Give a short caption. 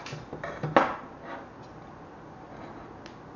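Aluminium plates, extrusion and small steel screws being handled during assembly.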